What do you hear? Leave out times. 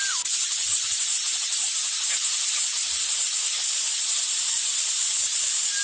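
A steady high hiss.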